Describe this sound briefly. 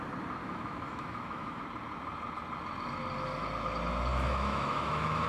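Heavy lorries driving past with their diesel engines running, and long horn blasts sounding over the engines at times.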